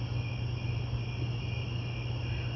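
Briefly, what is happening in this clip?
Crickets chirping: one in a steady, even pulse while others trill continuously at a higher pitch, over a steady low hum.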